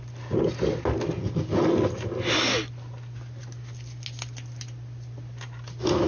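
Handling noises from a metal car-stereo chassis being picked up, turned over and set down on a work mat: a few knocks and clicks, one sharp click about a second in, a brief rustling scrape, and more knocks near the end, over a faint steady hum.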